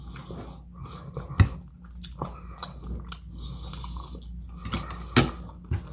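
A person chewing food close to the microphone, fairly quiet, with irregular sharp clicks and smacks and a few louder clicks scattered through.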